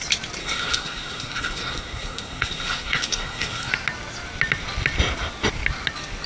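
A freshly landed fish flopping on the ice, giving scattered, irregular sharp taps and slaps.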